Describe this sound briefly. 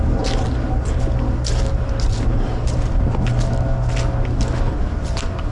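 Footsteps of a person walking along a trail, irregular steps over a steady low rumble.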